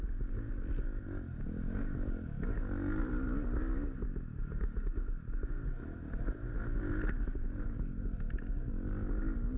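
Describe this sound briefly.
Dirt bike engine revving up and down without a break as the bike is ridden hard over a rough trail, heard from on the bike itself.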